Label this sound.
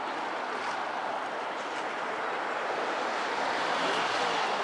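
road traffic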